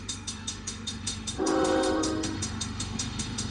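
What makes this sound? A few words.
train horn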